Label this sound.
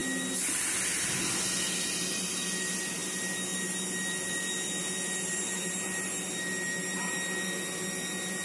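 forming machine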